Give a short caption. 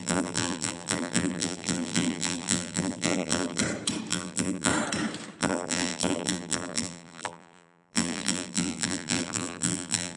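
A long metal spoon striking and scraping thick, packed frost off a freezer's walls and shelves, in rapid, steady chopping knocks as chunks of frost break loose.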